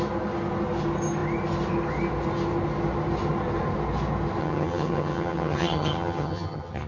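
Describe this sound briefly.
Hafiz manual metal lathe running steadily while its tool cuts a hardened steel part spinning in a four-jaw chuck.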